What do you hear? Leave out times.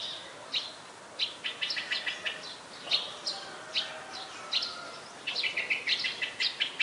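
Streak-eared bulbul calling: short, sharp calls repeated in quick runs, fainter after a cut near the three-quarter mark.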